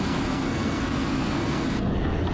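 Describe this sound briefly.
Main battle tanks driving over muddy ground: a steady, loud engine and track rumble.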